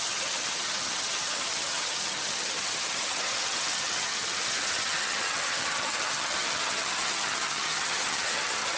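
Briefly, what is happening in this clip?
Home-built turbojet made from a Garrett automotive turbocharger running.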